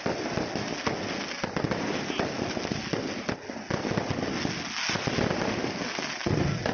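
Aerial fireworks bursting overhead: a rapid, unbroken run of bangs and crackles from many shells going off in quick succession.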